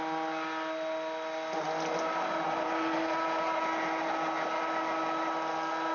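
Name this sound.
stick blender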